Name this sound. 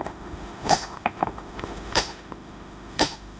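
hammer and chisel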